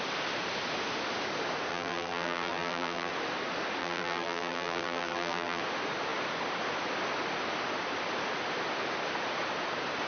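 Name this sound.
rushing noise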